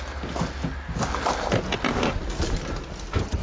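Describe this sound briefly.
Peugeot 205 CTI's starter motor cranking the engine sluggishly without it catching.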